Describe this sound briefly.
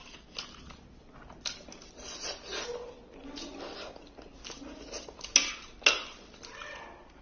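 Metal fork clicking and scraping against a plate as noodles are scooped up, in irregular sharp ticks, with chewing sounds in between.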